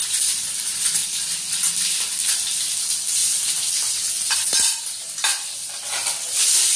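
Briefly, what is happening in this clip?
Halved boiled eggs frying in hot oil in a pan: a steady sizzle with scattered crackles and pops of spattering oil.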